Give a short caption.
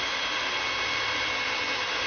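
Corded electric drill with a paddle mixer stirring thinned emulsion paint in a bucket, its motor whining steadily.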